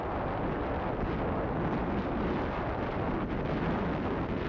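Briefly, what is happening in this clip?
Strong wind buffeting the camera's microphone while the sailboat is under sail: a loud, steady low rush with no break.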